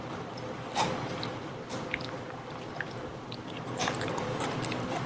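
A dog gnawing a rawhide strip: sharp crunches about a second in and again at about four seconds, with small clicks of chewing between.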